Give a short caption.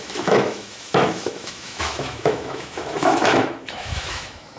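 A hand rummages through a plastic organizer box of screws and wall plugs, the small parts clattering and rattling.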